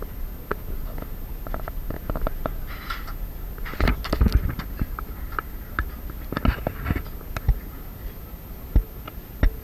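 Camera handling noise: irregular knocks, clicks and rubbing on the microphone, with the heaviest bumps about halfway through and near the end.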